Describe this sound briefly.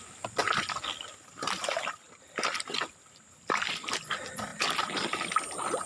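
Irregular footsteps squelching and sloshing through wet mud and shallow water.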